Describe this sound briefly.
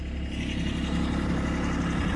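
Kubota compact tractor's diesel engine running steadily while the loader grapple works.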